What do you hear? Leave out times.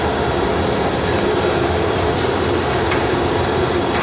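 Steady roar of a glassblowing hot shop's furnace and glory-hole burners.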